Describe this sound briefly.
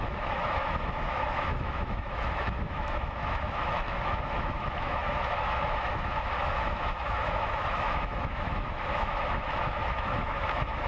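Steady rush of wind over a cyclist's action-camera microphone, mixed with tyre and road noise from road bikes riding at speed.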